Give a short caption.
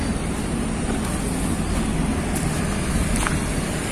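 Road traffic noise.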